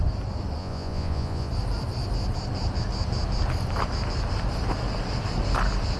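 Insects singing in a steady high chorus that pulses evenly, about four or five pulses a second, with a few faint clicks in the middle.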